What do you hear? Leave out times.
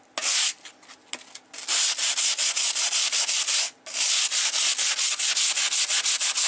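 Coarse 60-grit foam sanding block scrubbed rapidly back and forth over the rusty steel of a bow saw blade, dry-sanding the rust off.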